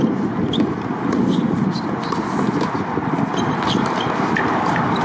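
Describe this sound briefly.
Tennis court sounds: many irregular sharp knocks of tennis balls being struck and bouncing on the hard court, over a steady rush of background noise.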